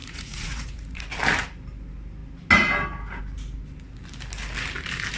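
Handling sounds as a metal springform pan base is lifted off a turned-out cake: a sudden knock of the pan about two and a half seconds in, then baking parchment rustling as it is peeled off the sponge.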